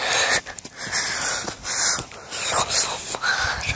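Footsteps on dry, stony lakebed soil, a series of soft crunching steps with breathy hissing noise in between.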